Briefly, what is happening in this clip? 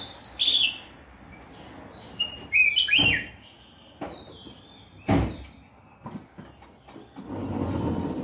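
A caged crested songbird, a Cang Jambul, gives short bright chirping phrases.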